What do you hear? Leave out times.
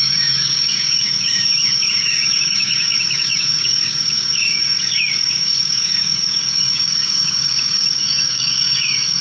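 Outdoor evening ambience: a steady high-pitched insect trill with many short, scattered bird chirps over it.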